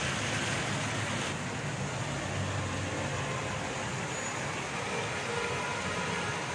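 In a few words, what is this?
water fountain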